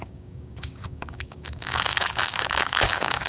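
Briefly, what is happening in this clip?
Foil wrapper of a 1999 Donruss football card pack being torn open and crinkled: a few light clicks.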